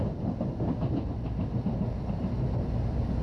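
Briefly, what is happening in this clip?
Cabin noise inside a Shinkansen car moving off from a station: a steady low rumble of the running train.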